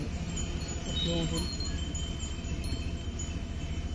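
Small bells ringing with a steady high chiming over a low rumble.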